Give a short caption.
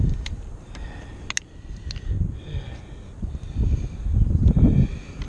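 A bass flopping in a rubber landing net in a plastic kayak, with irregular thumps and a few sharp clicks as the fish struggles and is handled.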